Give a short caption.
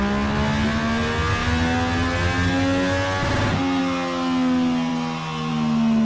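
Yamaha MT-09's three-cylinder engine through a Delkevic DL10 carbon-fibre silencer and de-cat full exhaust, run up on a dyno.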